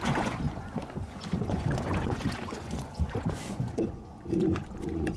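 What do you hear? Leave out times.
Irregular knocks, bumps and scrapes with water sloshing as a person climbs into a plastic fishing kayak and settles into the seat.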